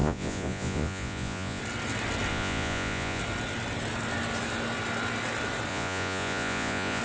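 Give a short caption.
Rooftop packaged air-conditioning unit running.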